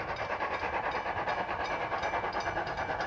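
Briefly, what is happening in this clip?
South Australian Railways 520-class 4-8-4 steam locomotive No. 520 approaching under load, its exhaust growing steadily louder.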